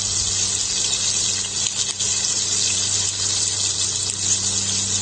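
Two whole tilapia shallow-frying in hot oil in a stainless pan, sizzling steadily with a hiss and faint crackles, over a low steady hum.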